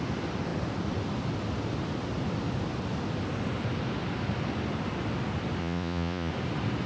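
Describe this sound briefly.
A steady, even rushing noise that does not change or gust.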